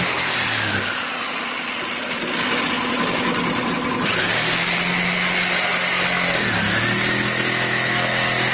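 Corded electric jigsaw running as it cuts through plywood. It is quieter for a few seconds, then louder again about four seconds in, and its motor pitch sags briefly twice near the end as the blade takes the load.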